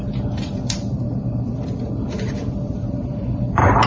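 Soft handling rustles as spinach leaves are dropped into a glass blender jar, then a sharp double knock about three and a half seconds in as a dish is handled on the granite countertop.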